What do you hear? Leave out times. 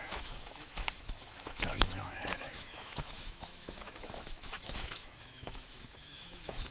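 Footsteps of a hiker walking a forest dirt trail, an irregular run of crunches and knocks on earth, leaf litter and twigs.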